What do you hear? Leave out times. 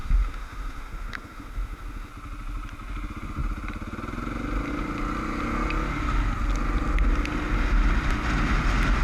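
Adventure motorcycle being ridden, its engine running under steady wind noise.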